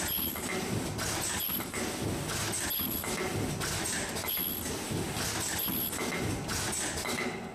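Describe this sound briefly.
Automatic ultrasonic ear-loop mask welding machine cycling.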